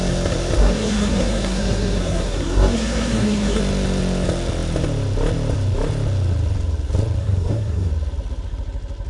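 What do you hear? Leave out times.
Kawasaki Ninja 500's parallel-twin engine with twin carburettors, heard close to its intake and subdued exhaust.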